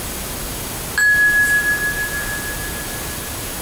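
A single bell-like ding about a second in: one clear high tone that fades away over about two and a half seconds, over a steady background hiss.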